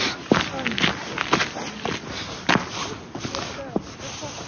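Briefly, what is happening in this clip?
Footsteps on a paved path: a few irregular steps.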